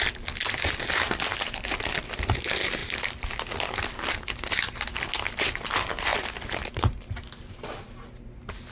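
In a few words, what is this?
card pack wrapper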